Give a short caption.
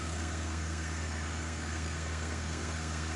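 A steady, low engine-like hum with an even hiss over it, unbroken throughout.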